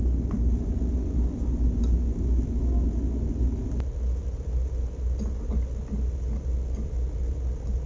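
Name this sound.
dishes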